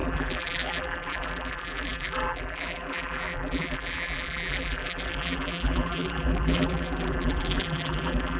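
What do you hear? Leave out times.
Wind buffeting the microphone over the hiss of traffic on a wet road.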